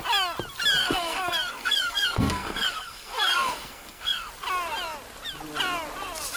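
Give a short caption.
Seagull cries: a steady run of short, falling calls, several overlapping.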